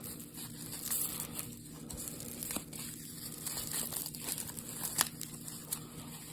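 Clear plastic wrapping crinkling and tearing as hands pull it off a small lock, with irregular sharp crackles that die away near the end.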